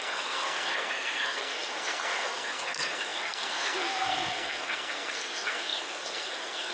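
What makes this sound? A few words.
spoon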